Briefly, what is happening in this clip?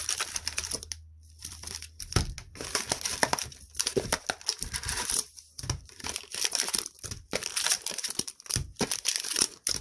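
Trading-card booster-pack wrappers crinkling and rustling as the packs are handled, in irregular bursts with short pauses and a few soft low thumps.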